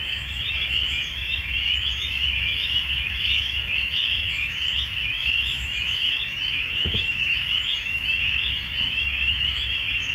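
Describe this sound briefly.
A chorus of spring peepers: many frogs peeping at once in a dense, continuous, high-pitched wall of calls.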